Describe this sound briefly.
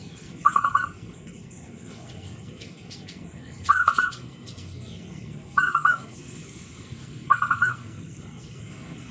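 Zebra dove (perkutut) cooing.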